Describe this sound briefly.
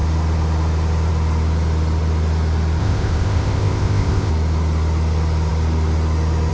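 Light single-engine propeller plane's piston engine and propeller running steadily in flight, a constant low hum heard inside the cockpit.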